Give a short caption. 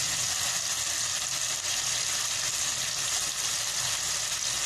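Crushed onions frying in hot oil in an aluminium pot: a steady, dense sizzle.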